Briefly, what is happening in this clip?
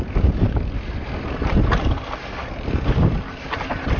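Wind buffeting the microphone of a camera on a moving bicycle, gusting up and down unevenly, with scattered knocks and rattles from the bike running over rough ground.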